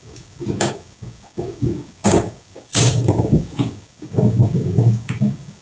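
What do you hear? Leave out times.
Plastic K'nex rods and connectors clicking and rattling as they are handled and snapped together: a string of faint separate clicks and knocks.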